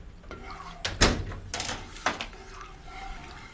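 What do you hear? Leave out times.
Kitchen sounds: a ladle stirring in a pot on the stove, with a few sharp clinks and knocks.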